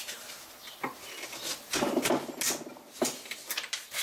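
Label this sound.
wood chisel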